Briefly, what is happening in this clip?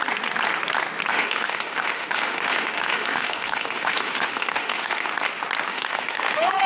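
Audience applauding in a large hall: dense, steady clapping from many hands.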